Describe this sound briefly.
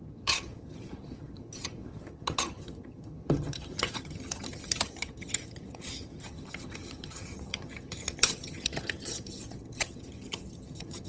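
Protective film being peeled from a hard plastic watch case, with plastic handling noise.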